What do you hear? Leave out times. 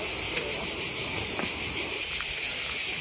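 Steady high-pitched shrilling of a cicada chorus in the surrounding trees, with a few faint footsteps on stone.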